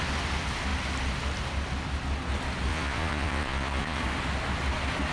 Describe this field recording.
At the beach, Sound of the waves, Zoom H2n MS+XY